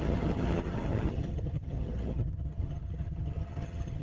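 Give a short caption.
Kubota DC-70 combine harvester's diesel engine and threshing machinery running steadily, a loud machine drone with a pulsing low hum.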